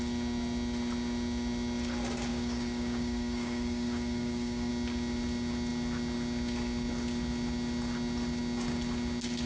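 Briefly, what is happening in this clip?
Steady electrical mains hum, with faint, evenly spaced soft ticks under it.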